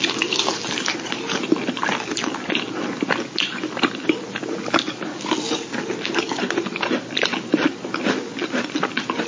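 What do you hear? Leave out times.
Close-miked biting and chewing of large ice-cream-filled macarons by two people: many irregular crisp crunches as the macaron shells break, over steady soft chewing.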